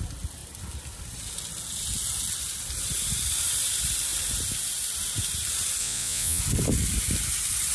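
Pork ribs hissing and sizzling on a large charcoal grill, the hiss growing stronger about two and a half seconds in. Under it is a low wind rumble on the microphone, with a loud thump about six and a half seconds in.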